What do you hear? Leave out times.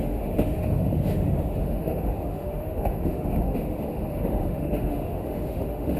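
Large-scale garden railway train rolling along its track, heard from a car riding on the train: a steady low rumble of wheels and running gear with faint repeated clicks.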